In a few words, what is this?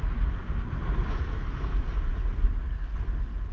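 wind noise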